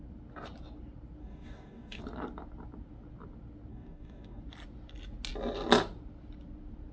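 Plastic Lego pieces and minifigures being handled: light rubbing, scraping and small clicks, with a louder rustle that builds to a sharp click about five and a half seconds in.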